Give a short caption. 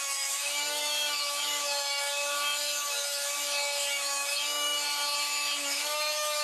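Bosch electric die grinder with a pink grinding stone grinding out a hole in hardened steel: a steady motor whine over a grinding hiss, the pitch wavering and dipping as the stone bears on the steel.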